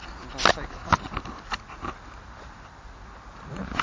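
Hard pieces of collected litter knocking together as they are packed into a bag. There are three sharp knocks in the first second or so, then a few lighter taps.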